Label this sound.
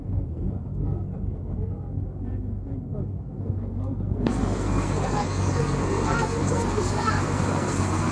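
vehicle engine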